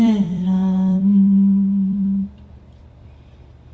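A man's voice holding one long wordless sung note into a microphone, stepping down a little in pitch near the start and breaking off about two and a half seconds in.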